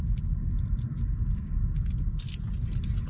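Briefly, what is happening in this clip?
Foil packaging of a light stick crinkling and crackling in quick, irregular clicks as it is handled and torn open, over a steady low rumble.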